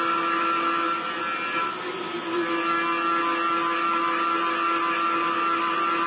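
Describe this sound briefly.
CNC lathe boring the inside of a spinning cylindrical part: a loud, steady machine whine.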